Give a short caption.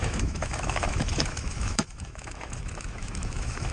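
Enduro mountain bike ridden down a rough trail: tyres on dirt and stones with frequent rattles and knocks from the bike, and wind buffeting the microphone.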